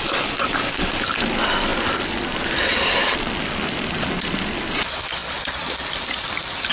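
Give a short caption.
Close-up eating sounds of baked oysters: chopsticks clicking against the shells, sucking and slurping the meat off the shell, and chewing.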